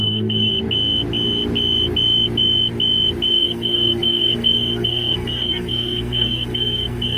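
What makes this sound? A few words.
boat alarm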